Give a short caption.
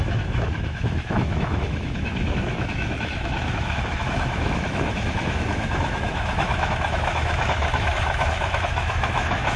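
Farm tractor's diesel engine running, with a strong low hum, heard across three edited shots that each break off with a brief dropout.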